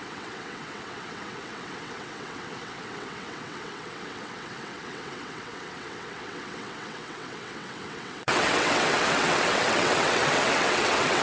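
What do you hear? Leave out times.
Floodwater pouring over the overflow spillway of the Bolgenach Dam: a steady rush of water from a reservoir at flood level.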